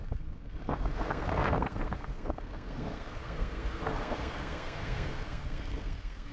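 Isuzu pickup truck driving slowly past close by over dry grass and stubble, engine running and tyres crackling over the ground, while wind buffets the microphone with a heavy rumble.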